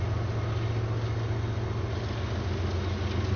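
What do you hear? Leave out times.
BNSF diesel-electric freight locomotives running under way, a steady low engine rumble that swells and eases slightly.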